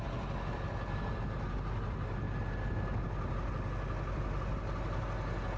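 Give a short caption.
International 4700 dump truck's diesel engine idling steadily.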